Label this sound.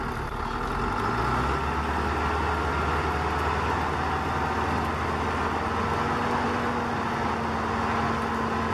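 RC truck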